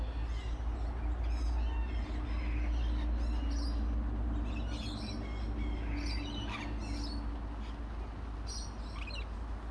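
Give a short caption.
Scaly-breasted and rainbow lorikeets chattering close to the microphone: many short, high chirps and squeaks over a steady low rumble.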